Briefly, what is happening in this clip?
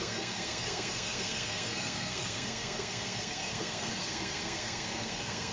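Water running steadily from a Moen single-handle bathroom faucet, the stream pouring into the sink basin with an even hiss.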